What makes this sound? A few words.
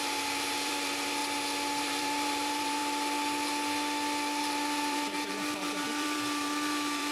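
spice grinder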